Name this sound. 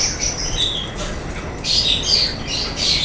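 cage bird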